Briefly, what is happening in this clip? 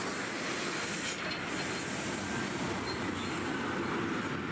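Hino concrete mixer trucks driving close past, their diesel engines running with a loud, steady mechanical din.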